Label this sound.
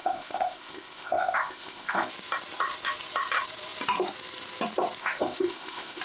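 frying oil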